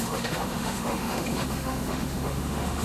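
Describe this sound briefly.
Safari tour truck's engine running steadily as it drives, heard from on board the open-sided vehicle, with light clicks and rattles over the low engine hum.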